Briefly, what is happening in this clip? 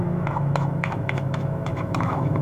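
A metal spoon stirring and scraping catfish feed pellets around a plastic bowl.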